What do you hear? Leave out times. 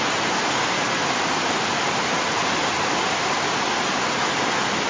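Steady rush of water from a rocky stream, with three short, low "mmm" hums from a person eating, spread through.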